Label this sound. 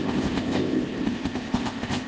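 passenger train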